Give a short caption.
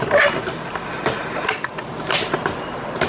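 An Arno Ultra Silence Force VD40 electric fan being switched on at its minimum speed: scattered clicks and taps.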